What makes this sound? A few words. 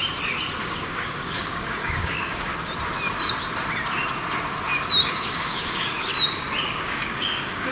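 songbird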